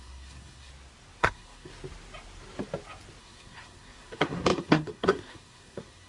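Mating beetles clicking and knocking as their legs and hard shells scrabble against the bark log: one sharp knock, a few light clicks, then a cluster of louder knocks about four and a half seconds in.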